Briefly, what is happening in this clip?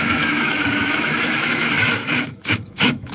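Cordless drill-driver running steadily as it drives a screw through a metal drawer slide into a plywood drawer, with a thin high whine.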